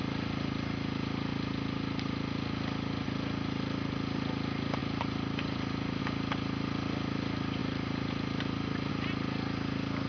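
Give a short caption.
A steady, unchanging low drone, like an engine idling.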